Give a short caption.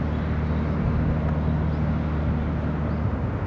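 Distant engine drone.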